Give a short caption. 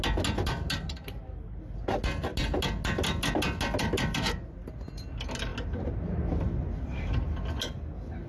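A wrench ratcheting on a suspension bolt in the wheel arch: two spells of quick metallic clicks.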